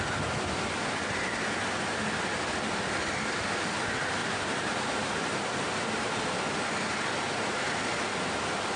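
Steady, even background hiss of room noise, with no speech.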